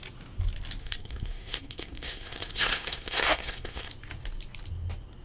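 A foil pack of 2022 Topps Stadium Club Chrome baseball cards being torn open by hand, the wrapper crinkling in short bursts, loudest about two and a half seconds in.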